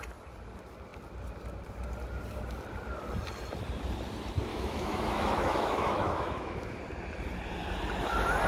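Riding noise from an electric off-road skateboard: wind rushing over the microphone and a low rolling rumble, louder about five seconds in and again near the end, with short whining tones near the start and near the end.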